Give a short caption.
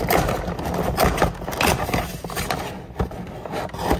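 Hands opening a cardboard toy-car box and handling die-cast metal cars: cardboard flaps scraping and rustling, with many sharp clicks and taps.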